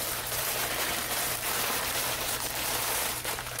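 A clear plastic bag and the paper yarn ball bands inside it crinkling and rustling as a hand rummages through them, with many small irregular crackles.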